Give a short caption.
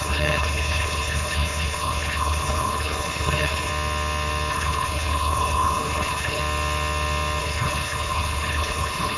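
Small airbrush compressor running with a steady electric hum, and air hissing from the airbrush as it blows across wet acrylic paint.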